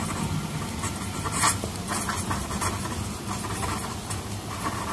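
Pen scratching on paper as words are handwritten, faint, with short strokes and one more distinct stroke about one and a half seconds in.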